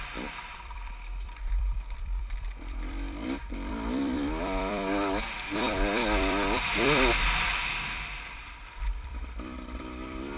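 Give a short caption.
Dirt bike engine ridden hard over rough ground, its revs rising and falling again and again as the throttle opens and closes. Wind rushes over the helmet-mounted microphone underneath.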